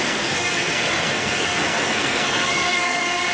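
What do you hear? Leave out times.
Freight train cars rolling past, their steel wheels squealing against the rails in several steady high tones over the rolling noise of the wheels.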